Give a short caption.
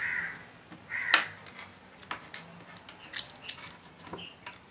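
Hand-work noise at a workbench: scattered sharp clicks, rustles and snips as tape and scissors are worked around a toroidal transformer's lead wires.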